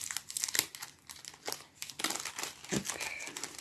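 Crinkling and rustling of a packet being handled as paper tags and stamps are slipped back into it: a quick run of small, dry crackles.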